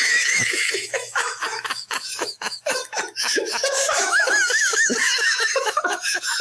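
Men laughing heartily: a long fit of laughter in quick, repeated bursts.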